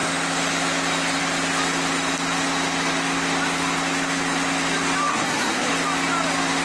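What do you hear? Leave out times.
Steady low hum of idling engines, with two low tones held under it.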